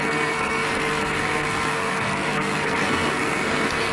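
A steady electrical buzz at an even level, such as a telephone-line tone heard over the call-in audio feed, starting just as speech stops.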